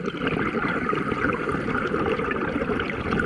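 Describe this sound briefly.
Scuba diver breathing through a regulator underwater.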